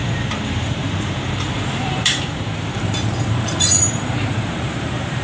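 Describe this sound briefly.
A few sharp metal clinks of a hand tool against the engine's mounting.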